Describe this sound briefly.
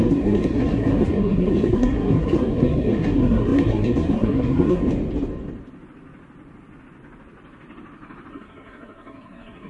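Freight wagons rolling past at steady speed.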